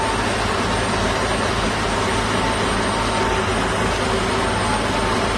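Large crawler-mounted rotary piling rig running steadily as it drills a bored pile: diesel engine drone with a faint steady whine.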